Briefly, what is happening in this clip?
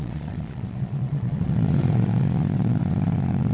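Harley-Davidson V-twin motorcycle engine running under way.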